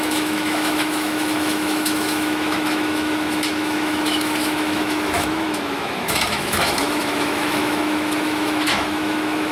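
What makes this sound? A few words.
garbage truck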